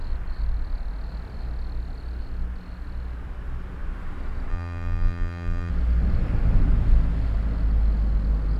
brandenbourg, graveyard, church bells
On the graveyard. The soundfield of the crickets on an early summer afternoon, a car passing by and then the hour bells of the church.
Brandenburg, Friedhof, Kirchenglocken
Auf dem Friedhof. Das Geräuschfeld der Grillen an einem frühen Sommernachmittag, ein Auto fährt vorbei und dann läutet die Stundenglocke der Kirche.
Brandenbourg, cimetière, cloches d'église
Dans le cimetière. Le bruit d’ambiance des grillons un après-midi du début de l’été, une voiture qui passe et enfin les cloches de l’église qui sonnent l’heure juste.
Project - Klangraum Our - topographic field recordings, sound objects and social ambiences
9 August 2011, 15:37